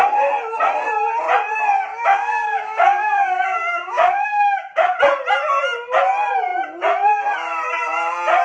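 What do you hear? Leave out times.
A dog howling and yowling in a long, nearly unbroken run of short cries that waver up and down in pitch.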